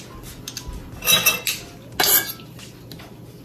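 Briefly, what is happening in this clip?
Metal garlic press and a knife clinking and scraping as crushed garlic is scraped out of the press into a stainless steel frying pan.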